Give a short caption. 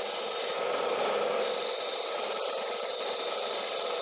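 Harbor Freight 1-inch belt sander running steadily with its 80-grit belt grinding the edge of a small red brass piece held against it by hand.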